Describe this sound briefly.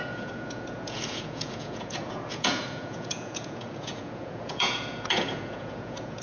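Scattered metallic clicks, clinks and taps from hand tools and clevis pins being worked out of a fire-truck step's metal casting and arms.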